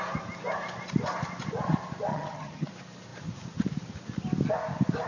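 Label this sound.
puppy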